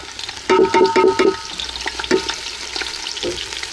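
Sliced onions frying in hot cooking oil in an aluminium pot with a steady sizzle. A knock comes at the start, then a quick cluster of ringing clinks about a second in and one more knock near the middle, as the plate is knocked against the pot.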